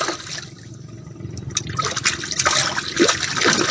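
A hooked fish thrashing at the water surface against a taut line, splashing hard and irregularly. The splashing picks up a little under two seconds in and keeps going.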